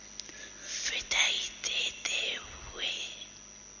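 Slow, soft speech in Hindi: a few words with hissy 's' sounds, then a pause, over a faint steady hum.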